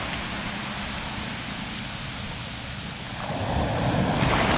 La Faute-sur-Mer, France - The sea during high tide
Recording of the sea during high tide. As the beach is wide, the waves are big and strong.
May 2018